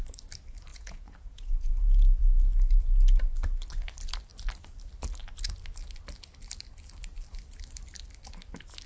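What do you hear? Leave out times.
A white Pomeranian chewing and biting soft rice cake, dumpling and meat pieces from a spoon, close to the microphone, with small crunches. The chewing comes in four louder bouts with quieter pauses between.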